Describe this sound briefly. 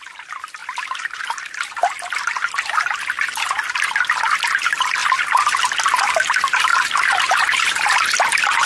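Water trickling and dripping, a fine patter of small drops.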